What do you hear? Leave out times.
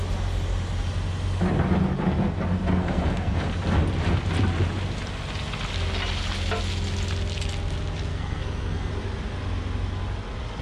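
Volvo EWR150E wheeled excavator working, its diesel engine running steadily under load while the bucket scrapes and loose spoil rumbles and crunches as it loads a tipper truck.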